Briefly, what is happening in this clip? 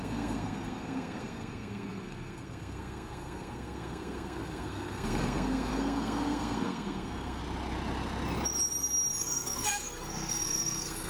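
Mack LE refuse truck with an Amrep automated side-loader running at the curb, its diesel engine revving up and down several times as the hydraulic arm works.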